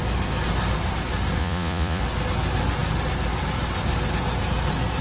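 Coin-operated rice polishing mill running steadily, with a stream of freshly milled rice grains pouring out of the chute into its stainless-steel bin.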